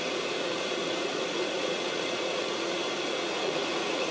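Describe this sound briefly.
YiHua 853D hot air rework gun blowing steadily, a constant rush of air from its fan, while it heats a tiny surface-mount capacitor to desolder it.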